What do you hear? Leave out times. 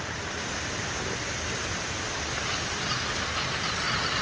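Steady outdoor background hiss.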